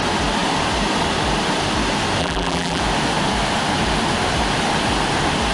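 Steady rushing of a small waterfall and stream cascading over rocks into a pool, with a low rumble pulsing about three times a second underneath.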